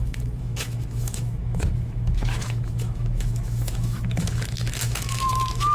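Trading cards, their plastic sleeves and foil pack wrapping being handled, crinkling and rustling with scattered light clicks over a steady low electrical hum. Near the end a person starts whistling a tune.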